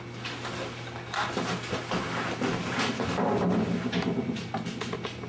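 Scattered knocks, rustles and a short creak as a person gets up from a wooden chair and moves about on a wooden floor.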